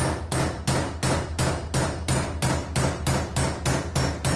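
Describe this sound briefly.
Hammer blows on a steel guide driver, driving worn cast-iron exhaust valve guides out of a Subaru EJ25 single-overhead-cam aluminium cylinder head; each strike rings with a metallic clink.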